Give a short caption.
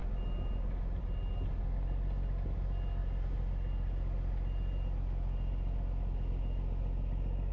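Diesel engine of a tri-axle dump truck running steadily, while a backup alarm beeps at an even pace.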